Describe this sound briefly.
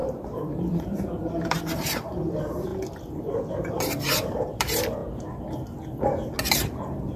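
Spoon scraping and clinking on a plate while eating.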